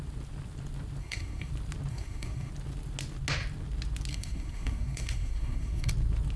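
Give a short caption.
Log fire in a fireplace crackling: scattered sharp pops over a low rumble.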